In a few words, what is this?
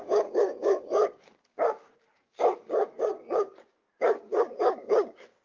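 dog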